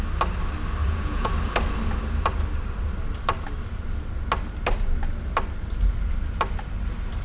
from/behind window, Mladinska, Maribor, Slovenia - alternating drops